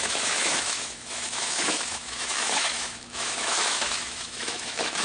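Plastic bubble wrap crinkling and rustling as a knife slits it and hands pull it apart, in uneven swells about once a second.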